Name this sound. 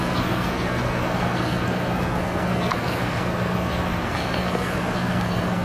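ambient noise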